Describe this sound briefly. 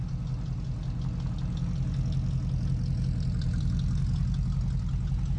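Chevrolet squarebody truck's engine running, heard low behind the truck at the exhaust.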